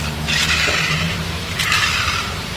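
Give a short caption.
A 1:16 toy RC rock crawler is pushed across a tile floor by hand, making three short scraping bursts of its rubber tyres on the tiles with a few small plastic clicks.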